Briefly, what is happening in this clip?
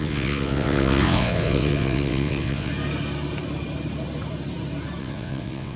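A motor vehicle passing close by.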